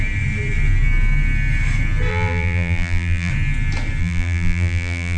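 Steady electric buzz and low hum from a running appliance or small motor, with a steady faint high whine above it and a few faint knocks.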